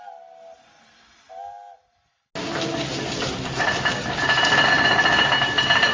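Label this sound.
steam engine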